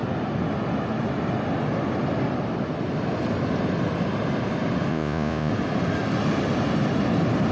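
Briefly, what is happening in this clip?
Ocean surf breaking on a stony beach.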